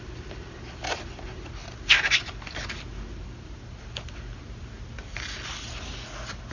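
Paper rustling as hands handle a photobook's glossy pages, with a short sharper rustle about one and a half seconds in and a softer, longer rustle of a page being turned near the end.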